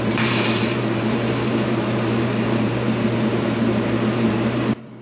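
An electric shop machine running with a steady hum and hiss, with two light clicks early on; it cuts off suddenly about four and a half seconds in.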